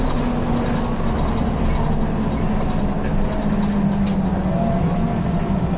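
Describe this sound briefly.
Mercedes-Benz Citaro O530 city bus heard from inside the passenger cabin while under way.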